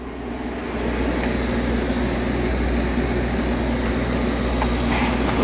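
Hisense portable air conditioner running with its compressor on, a steady low hum with a few steady tones. The compressor runs again on a newly fitted start capacitor; a failed capacitor had left it unable to start.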